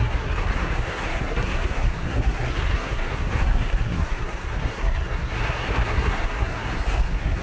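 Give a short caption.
Wind buffeting the microphone outdoors by the water: a heavy, uneven low rumble with a hiss that swells in gusts. No engine note or other distinct sound stands out.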